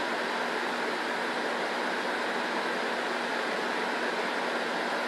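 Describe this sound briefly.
Air conditioner running: a steady, even whoosh with a faint low hum.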